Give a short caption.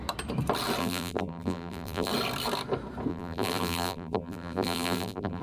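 Ratchet wrench clicking in quick runs, with short pauses, as the floor bolts of a metal seat frame in a van are turned.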